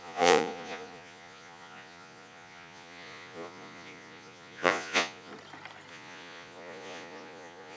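Water squirted from a squeezed plastic bottle into an aquarium: one sharp burst about half a second in and two more close together about four and a half seconds in, with a low steady hum under it.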